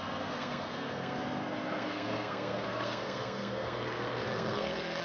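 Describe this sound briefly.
Engines of small pickup race trucks running hard as they lap an asphalt oval.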